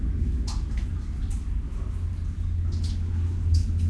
This is a mix of audio I put together to create some cave ambiance. It features a low rumble and wind along with the echos of running and dripping water.